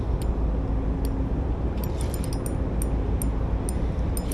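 Spinning reel giving a few scattered clicks as a hooked channel catfish is played, the clicking thickening into a quick run near the end, over a steady low rumble.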